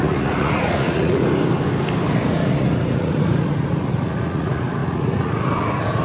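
Steady low engine rumble, a little louder in the first half.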